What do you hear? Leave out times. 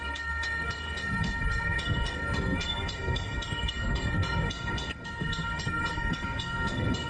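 Amtrak passenger train approaching on the line.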